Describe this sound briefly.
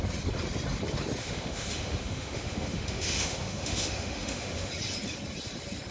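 Loaded container wagons of a freight train rolling past on the rails: a steady low rumble of steel wheels on track, with a few sharp clacks.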